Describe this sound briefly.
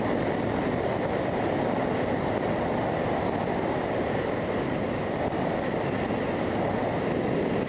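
Steady wind rush on a helmet-mounted camera's microphone at road speed, with a Harley-Davidson Fat Boy's air-cooled V-twin engine running evenly beneath it while cruising.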